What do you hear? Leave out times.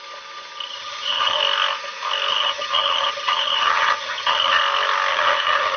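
Metal lathe turning an aluminium casting on a faceplate.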